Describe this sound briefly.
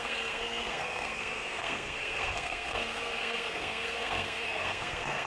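Electric hand mixer running steadily at one speed, its beaters creaming butter and sugar in a glass bowl, with scattered light clicks and knocks.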